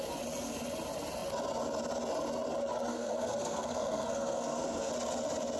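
H-60 Black Hawk-type military helicopter running on the ground with its rotor turning: loud, steady engine and rotor noise with a constant hum.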